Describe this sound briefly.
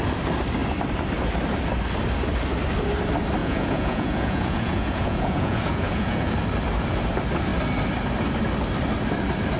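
Freight cars of a long mixed freight train (covered hoppers, boxcars, tank cars) rolling steadily past at a grade crossing. Their wheels make a continuous rumble on the rails, with scattered faint clicks.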